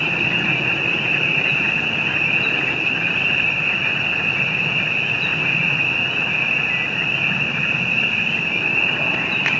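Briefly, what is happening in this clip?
A dense chorus of frogs calling, heard as a steady, high-pitched trilling.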